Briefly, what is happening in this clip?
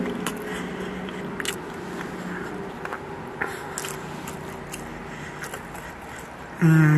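Close-up chewing and mouth sounds of a person eating chili cheese fries, with scattered small clicks.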